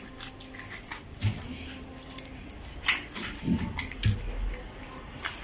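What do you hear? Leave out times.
Wet squishing and crackling of fingers packing a rice-and-tomato stuffing through a funnel into a beef-intestine casing (mumbar), with scattered small clicks and a few soft knocks.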